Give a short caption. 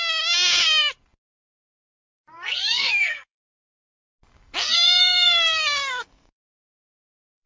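Domestic cats caterwauling in a fight: long, wavering, drawn-out yowls, one after another, broken by short silences. Two of the cries are harsher and noisier than the rest.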